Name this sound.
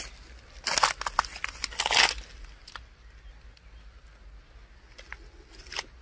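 footsteps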